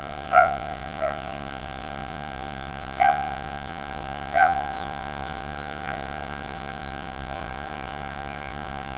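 A dog barking five times in short, sharp barks over about five seconds, then only faint background hiss.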